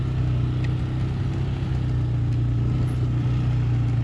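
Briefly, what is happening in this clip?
ATV engine running steadily under way, with a few clicks and knocks.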